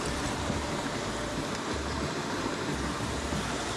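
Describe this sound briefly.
Small mountain trout stream rushing steadily over stones.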